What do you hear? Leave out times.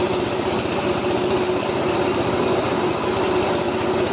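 Rice threshing machine running steadily as sheaves of rice are fed into its spinning drum: a constant mechanical hum at an unchanging pitch.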